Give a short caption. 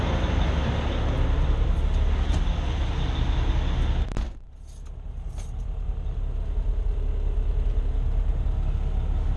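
Steady rumble and hiss of a truck-stop lot full of semi trucks and traffic, with keys jingling and clicking at a semi's cab-door lock.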